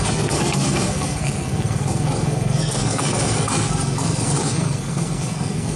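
A steady low engine rumble, with scattered crackles over it.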